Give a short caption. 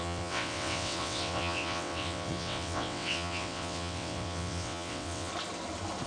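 Sweet potato dough pieces deep-frying in hot vanaspati ghee in an aluminium kadhai on a low flame: a steady bubbling sizzle. A few light clinks from a wire slotted spoon against the pan.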